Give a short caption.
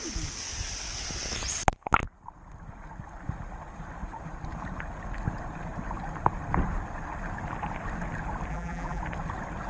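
A small waterfall splashing into a pool, heard in air as a steady hiss.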